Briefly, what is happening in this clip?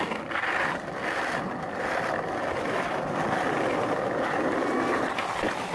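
Skateboard wheels rolling over concrete paving, broken by several sharp clacks of the board hitting the ground.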